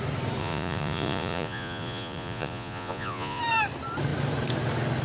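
Baby macaque crying: one short high call about two seconds in, then a quick run of falling squeals near the middle.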